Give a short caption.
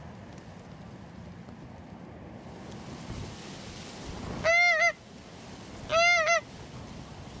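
Hand-held wooden goose call blown in short honks to lure incoming geese.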